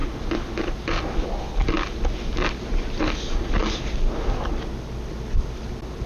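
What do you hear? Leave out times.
A person chewing and biting crunchy frozen-pizza crust.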